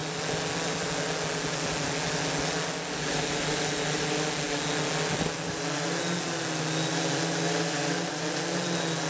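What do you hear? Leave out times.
Octocopter's eight electric motors and propellers whirring steadily in flight.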